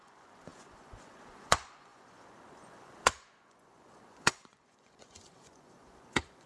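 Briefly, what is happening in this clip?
Axe splitting firewood on a stump chopping block.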